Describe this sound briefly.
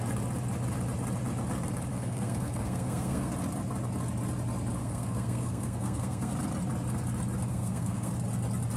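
Engine of a late-1960s Ford Mustang fastback idling steadily.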